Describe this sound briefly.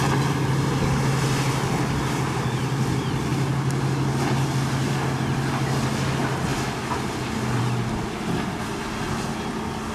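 Center console boat engines running past in an inlet.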